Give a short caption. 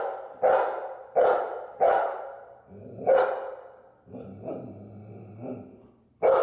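Golden Retriever barking at its own reflection in a glass door.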